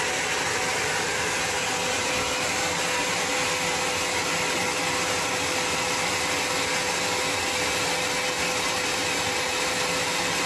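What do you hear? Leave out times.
Band sawmill machinery running steadily: a constant motor drone with a steady whine, with no cutting yet.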